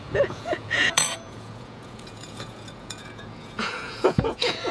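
Metal baking pan clattering and knocking against a ceramic plate as a cake is turned out of it, a cluster of knocks and clinks about four seconds in.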